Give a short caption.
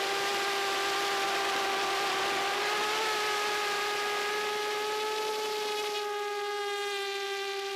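Motors and propellers of an FPV drone whining at a steady pitch, wavering slightly up and down as the throttle shifts.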